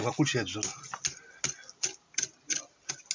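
Small hand hoe chopping into garden soil to clear weeds: a run of about eight short, sharp strikes, two or three a second, after a brief bit of talk.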